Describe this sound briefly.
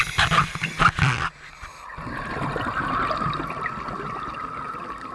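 A scuba diver breathing through a regulator, heard underwater through the camera housing.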